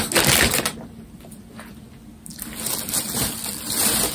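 Plastic snack packaging crinkling and rustling as bags are handled: a burst of crackling at the start, a pause about a second in, then softer rustling from about halfway.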